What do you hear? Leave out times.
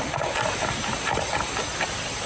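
Chef's knife chopping garlic on a wooden cutting board.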